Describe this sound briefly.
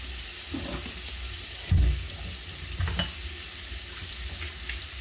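Chicken pieces searing in butter in a frying pan, a steady sizzle with a handful of sharp cracks standing out.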